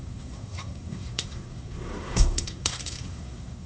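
Wire strippers clicking and snipping as about a quarter inch of insulation is stripped off a heater wire: a few light clicks, then a louder cluster of snaps a little past halfway.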